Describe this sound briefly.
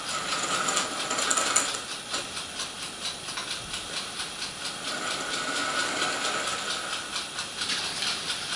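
Busch H0f field-railway model locomotive running slowly with peat wagons on a short test track.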